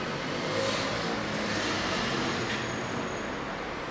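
Steady even background noise with no speech, opening with the brief tail of a man's laugh.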